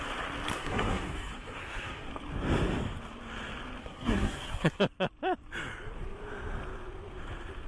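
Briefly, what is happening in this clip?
Wind rushing over the handlebar action-camera microphone and tyres rolling on gravel as an e-bike rides along, with a steady motor whine that wavers in pitch.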